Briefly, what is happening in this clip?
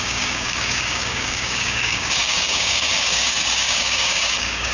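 Garlic.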